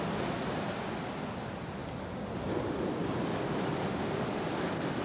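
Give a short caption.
Storm-driven surf washing onto a rocky shoreline and seawall.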